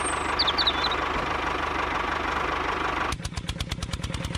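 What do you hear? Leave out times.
Tractor engine running with a rapid, even beat.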